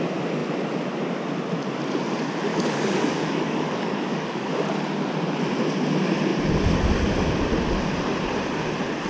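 Surf washing onto the beach, a steady hiss of small breaking waves. Wind buffets the microphone with a low rumble for a couple of seconds near the end.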